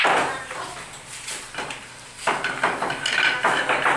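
Pool balls clacking: a sharp cue strike and ball collisions right at the start, then from about two and a half seconds in a rapid run of clacks as the balls are gathered by hand into a plastic rack.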